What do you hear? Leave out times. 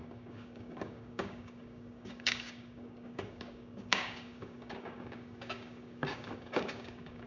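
Irregular clicks and light knocks of plastic push-pin fasteners being pried out and fender trim being handled on a UTV, over a steady hum.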